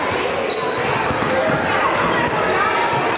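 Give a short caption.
A basketball being dribbled on a hardwood gym floor, amid shouts and chatter from players and spectators that echo around a large gym. Two short high-pitched squeaks cut through.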